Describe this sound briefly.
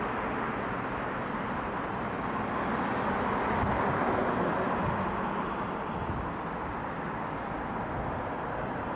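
Road traffic: cars and vans passing close by, their tyre and engine noise swelling and easing as each goes by.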